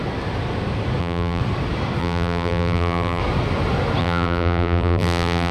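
Steady rumble and hiss of a spinning amusement ride running, with faint voices of the crowd behind, slowly growing louder; a brighter hiss sets in about four and a half seconds in.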